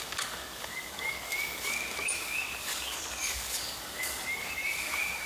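A bird calling a long run of short, even notes that climb slightly in pitch and then start over lower, over faint forest ambience. There is a single sharp click about half a second in.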